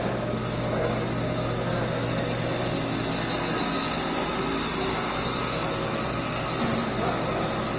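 CTI-Cryogenics 8200 helium compressor running with a steady mechanical hum that holds one low pitch.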